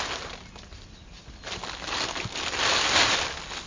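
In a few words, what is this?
rustling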